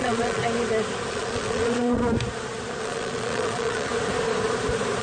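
Steady hum of an exposed honey bee colony, which the beekeeper calls killer bees, agitated as its comb is cut out. There is a short knock about two seconds in.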